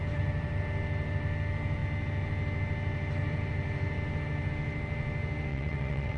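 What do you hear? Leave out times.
Tractor engine running steadily, heard from inside the cab while pulling a grain cart: a dense low drone with a steady high whine over it.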